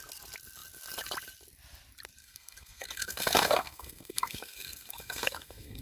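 Shallow pond water sloshing and dripping as a rope-wrapped bamboo pipe fish trap is handled and set down into it. There are small knocks and one louder rush of noise a little past halfway.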